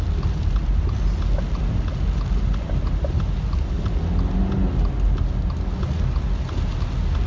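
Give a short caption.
Steady low rumble of a car driving on a rain-flooded road, heard from inside the cabin: tyres running through standing water, with a few faint ticks.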